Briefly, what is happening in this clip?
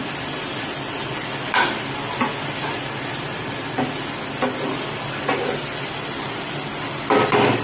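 Metal slotted spatula knocking and scraping against a nonstick frying pan while turning fried egg halves in dry masala, over a steady sizzle.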